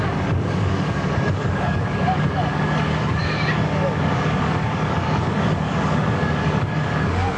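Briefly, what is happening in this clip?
A vehicle engine running with a steady low drone, heard from the passenger trailer riding close behind it, with wind on the microphone. Faint voices come and go among the passengers.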